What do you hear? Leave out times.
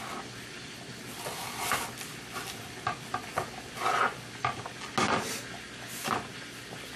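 Light, scattered clicks and knocks of a knife and fingers against a plate and cutting board as sliced onion half-moons are separated by hand.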